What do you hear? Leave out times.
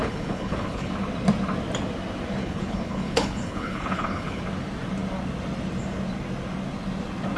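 Diesel shunting locomotive running with a steady low hum while slowly moving a rake of coaches. Scattered sharp clicks and knocks come from the rolling stock.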